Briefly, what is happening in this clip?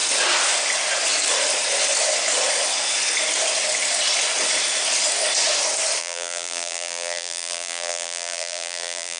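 Wet, sudsy shampoo scrub at a salon shampoo basin: fingers working through lathered hair make faint squelching crackles over a steady, water-like hiss.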